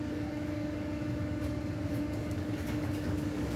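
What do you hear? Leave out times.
Cabin sound of a MAZ 303.E10 electric bus moving off from a stop and driving on: a steady electric hum.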